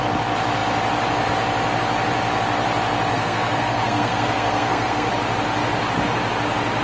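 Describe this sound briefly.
2001 Carrier 5-ton air conditioner running: a loud, steady mechanical hum with a low drone and a steady whine.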